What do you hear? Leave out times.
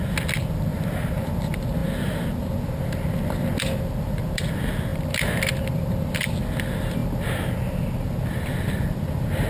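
Sharp mechanical clicks from an airsoft pistol being worked by hand, its slide and action snapping as it is checked over. There are a couple of single clicks early on.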